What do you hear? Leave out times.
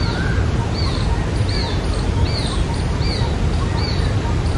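Juvenile shikra calling to its parents for food.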